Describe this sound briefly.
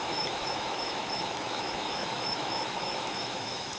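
Night insects chirping in a steady, rapidly pulsing high trill.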